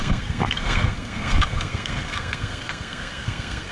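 Footsteps and sharp clicks on loose stones of a rocky trail, several in the first couple of seconds, over low rumble from wind on the microphone.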